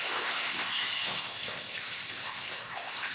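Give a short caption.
Shallow seawater trickling and lapping at the edge beside a small boat.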